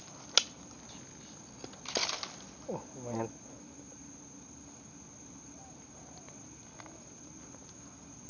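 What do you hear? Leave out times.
Steady high-pitched drone of insects.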